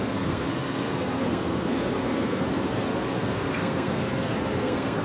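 CSR-built metro train standing at the platform, its motor and equipment running with a loud, steady whir and a faint steady tone. There is a single click about four seconds in.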